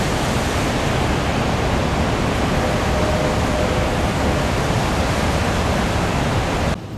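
Floodwater in a swollen creek rushing through a concrete channel and under a road bridge: a steady, loud rush of turbulent water that cuts off abruptly near the end.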